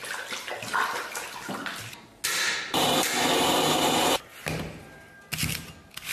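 A gas stove burner under a wok running on high: after a sharp click, a loud steady rush for about a second and a half that cuts off suddenly. Near the end, a Chinese cleaver chops a scallion on a wooden chopping board, a few quick strokes.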